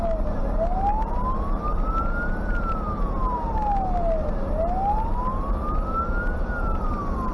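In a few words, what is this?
siren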